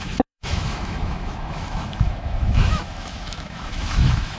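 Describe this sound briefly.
Wind rumbling and buffeting on the microphone outdoors, rising and falling.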